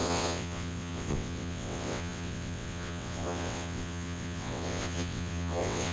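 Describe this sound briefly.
Feet wading through shallow floodwater.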